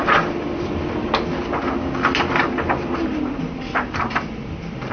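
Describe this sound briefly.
A printed laser transfer-paper sheet rustling and crackling as it is lifted off a laser printer's output tray, held up and laid back, with short sharp crackles scattered throughout.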